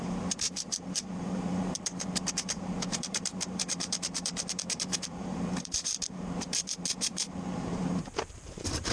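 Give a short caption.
Arc welding.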